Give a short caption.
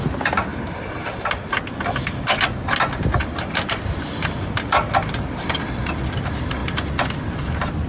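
Metal hand tools clicking and clinking irregularly as a socket and extension work on a fitting at the base of the radiator.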